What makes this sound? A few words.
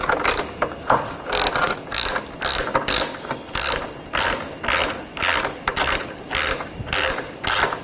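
ratchet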